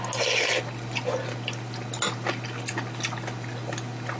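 A short slurp as a spoonful of soup goes into the mouth, then quiet chewing with small wet mouth clicks and one sharper click about two seconds in. A steady low hum sits underneath.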